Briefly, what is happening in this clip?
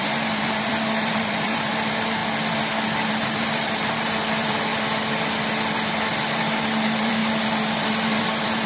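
Supersnow fan snow gun running steadily: a constant rush of air and spray from the fan and nozzle ring over a steady low hum.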